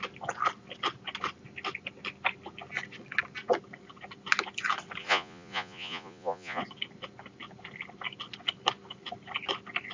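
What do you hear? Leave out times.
A person chewing takeout food close to the microphone, quietly: irregular small wet clicks and crackles of the mouth and bites, with no speech.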